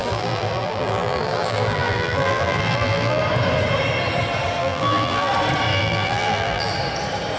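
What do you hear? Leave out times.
Basketball dribbled and bouncing on a hardwood gym floor during play, mixed with shouting voices from players and spectators, all echoing in a large gymnasium.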